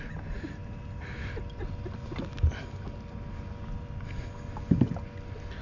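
Water slapping against the hull of a fishing boat under a steady low rumble, with a faint steady hum and two dull knocks, about two and a half and four and a half seconds in.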